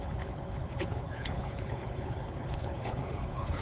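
A few faint, light clicks of metal as the rear brake caliper of a 1997 Toyota Camry is lowered over new pads and pressed into place, over a steady low background rumble.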